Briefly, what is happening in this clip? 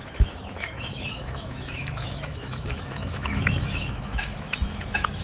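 Small birds chirping in the background, over scattered short clicks and mouth sounds of people eating with their hands.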